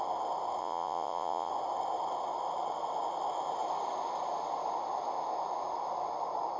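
ESU LokSound 5 sound decoder in a Märklin HO model of an ÖBB 1043 electric locomotive, standing still and playing a steady electric-locomotive standing sound through its small speaker: an even hiss with thin high tones over it.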